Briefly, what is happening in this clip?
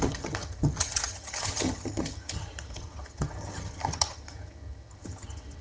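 Cellophane-wrapped trading card packs and their cardboard box being handled, with plastic crinkling and tearing in irregular bursts as the box is opened and the packs are lifted out.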